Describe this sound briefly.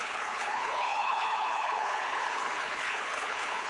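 Audience applauding loudly.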